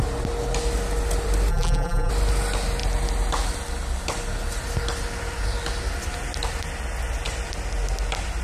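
UAZ off-roader's engine heard as a faint, steady low rumble, with scattered sharp clicks and snaps throughout.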